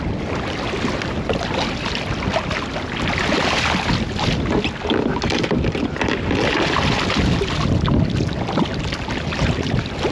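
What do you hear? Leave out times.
Wind buffeting the microphone on a fishing kayak at sea.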